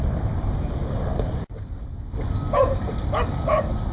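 A dog barking four times in quick succession in the second half, short sharp barks about half a second apart.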